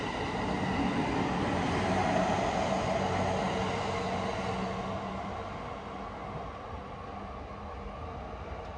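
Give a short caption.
Electric train running past on the tracks: the rumble of the wheels under a steady high whine.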